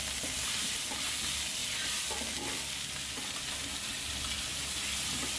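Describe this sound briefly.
Food sizzling in a carbon-steel wok, with a metal ladle stirring and now and then clanking against the wok over a steady low hum.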